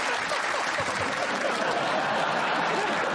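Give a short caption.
Studio audience applauding and laughing.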